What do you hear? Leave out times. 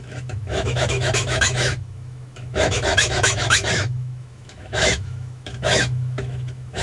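An impressioning file rasping across the cuts of a key, taking them down a fraction because the key sits slightly high in the newly pinned lock.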